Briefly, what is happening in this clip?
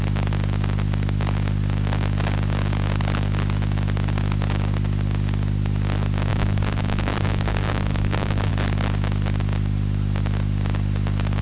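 Steady low buzz with static hiss from a TV receiver's sound on a weak amateur-television signal on 434 MHz.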